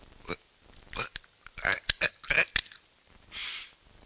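A string of short clicking and popping noises made with the mouth, coming faster about two seconds in, then a short hiss near the end.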